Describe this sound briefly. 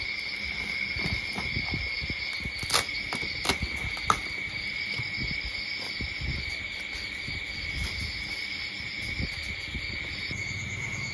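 Insects chirring.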